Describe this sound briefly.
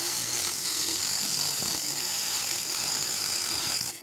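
Small homemade table saw, its blade driven by a 775 DC motor, cutting into a metal aerosol can as the can is turned against the blade.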